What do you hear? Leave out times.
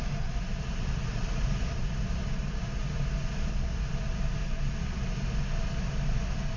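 Steady rumble and rush of airflow over an ASK 21 glider's canopy and airframe, heard inside the closed cockpit.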